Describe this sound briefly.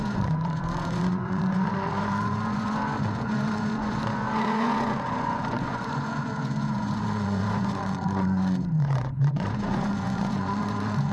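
VW Golf 3 GTI 16V's 2.0-litre 16-valve four-cylinder engine running hard, heard from inside the cabin.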